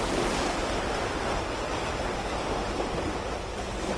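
Sea waves washing against the shore, a steady rushing surf with wind buffeting the microphone.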